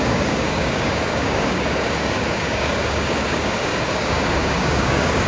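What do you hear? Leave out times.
Ocean surf washing up a sandy beach.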